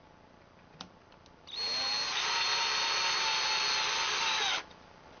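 Cordless drill-driver running for about three seconds as it drives a screw into a wall-mounted switch panel's frame: a steady motor whine that starts about one and a half seconds in and cuts off suddenly.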